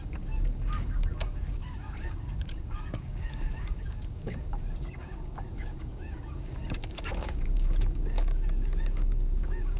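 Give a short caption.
A flock of birds calling over and over in short repeated notes.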